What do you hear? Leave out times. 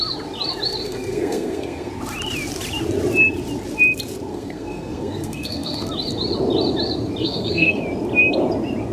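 Wild birds calling.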